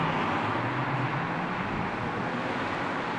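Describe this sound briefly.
Car tyre and road noise on a city street.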